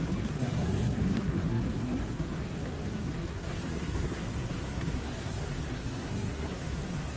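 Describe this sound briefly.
Heavy rain pouring steadily during a thunderstorm, with a low rumble of thunder.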